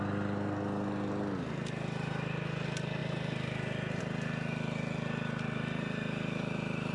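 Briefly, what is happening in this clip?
Honda GXV160 single-cylinder four-stroke mower engine running steadily at speed.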